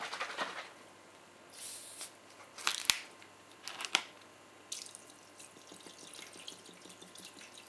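Plastic ayran bottle handled, with two sharp clicks about two and a half and three and a half seconds in as its cap is opened, then from about four and a half seconds in ayran pouring from the bottle in a light, steady trickle onto rabbit pieces and sliced onion in a food-grade plastic bowl.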